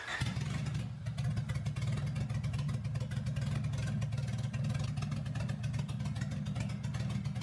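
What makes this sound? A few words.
car engine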